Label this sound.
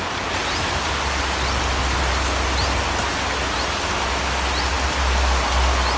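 wind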